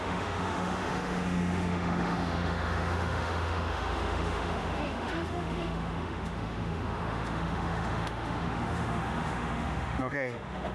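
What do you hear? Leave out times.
Road traffic noise with a motor vehicle's engine running steadily close by, a continuous low hum.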